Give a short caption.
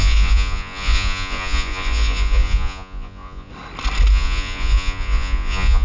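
Downhill mountain bike rattling and knocking as it rides down concrete steps at speed, with heavy wind noise buffeting a helmet-mounted camera's microphone.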